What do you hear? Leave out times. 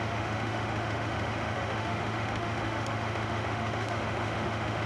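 Case IH Farmall 95 tractor's diesel engine idling steadily.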